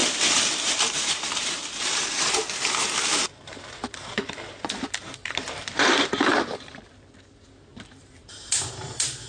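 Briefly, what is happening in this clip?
Kitchen food-prep sounds: a plastic bread bag rustling and crinkling, with scattered knocks and clatter.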